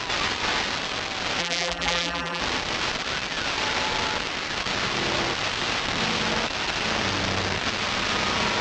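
A steady, dense hiss of noise like heavy rain, with faint short tones now and then.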